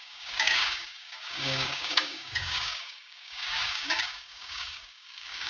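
Potato batons and sliced onion frying in oil in a stainless steel kadai while being stirred with a steel spoon: a faint sizzle that swells about once a second with each stroke, with a few light clicks of the spoon against the pan.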